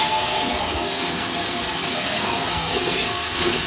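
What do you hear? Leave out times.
Bathroom sink tap running, water pouring steadily into the basin.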